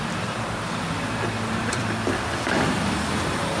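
A steady low hum in the background, with two short knocks about two seconds and nearly three seconds in.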